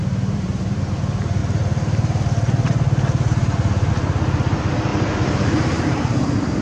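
Low engine rumble from a passing vehicle, growing louder to a peak about halfway through and then fading.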